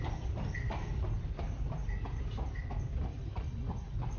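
Horse-drawn carriage rolling over stone paving, heard from inside the cab: a continuous rattling clatter and low rumble from the wheels and body, with the clop of the horse's hooves.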